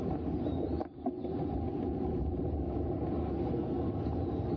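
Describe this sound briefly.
Wind rumbling steadily on a handlebar-mounted action camera's microphone as a road bicycle is ridden through the street, with tyre noise underneath.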